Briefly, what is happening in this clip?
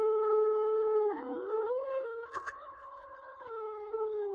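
Gray wolves howling. One long howl starts at once, holds its pitch.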